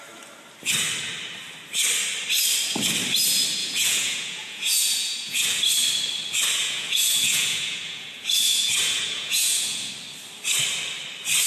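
Sharp cracks of Taekwon-Do uniforms snapping with each punch and block of two people performing ITF patterns, irregular, roughly one every half second to second, some with a dull thud of bare feet on a wooden floor, echoing in a large hall.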